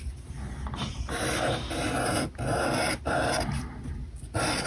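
Sharpie fine-point marker drawing on paper: a run of short, faint scratchy strokes, about two a second with brief pauses, as it traces a bumpy scalloped outline.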